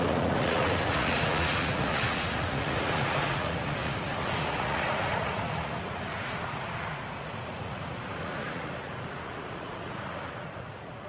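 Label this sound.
jet engine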